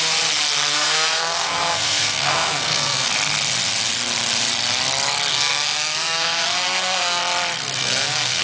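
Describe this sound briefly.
Engines of several compact demolition-derby cars revving at once, their pitches repeatedly rising and falling, loud the whole time.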